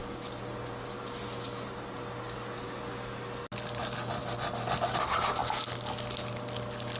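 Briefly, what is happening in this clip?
Kitchen knife on a wooden cutting board.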